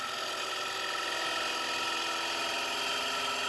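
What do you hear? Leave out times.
A 3/8-inch bowl gouge cutting into the hollow of a spinning bowl blank on a wood lathe.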